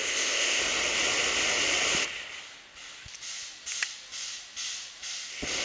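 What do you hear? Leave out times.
Narrow-gauge steam locomotive blowing off steam low at the side of the track: two long, loud hisses, each starting suddenly.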